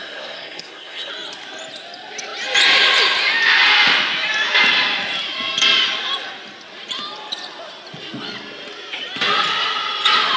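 Game sounds from a basketball court in a large hall: a ball bouncing on the hardwood and sneakers squeaking, with players and bench voices calling out. The sound grows louder about two and a half seconds in and again near the end.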